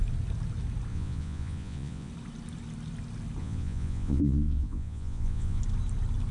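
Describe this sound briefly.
Steady low rumble around a fishing kayak at the ramp.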